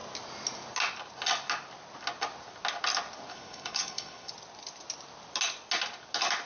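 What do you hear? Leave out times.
Metal wrench clicking and clinking against a steel power steering line fitting as the fitting is snugged up on the gearbox: a dozen or so sharp, irregular clinks.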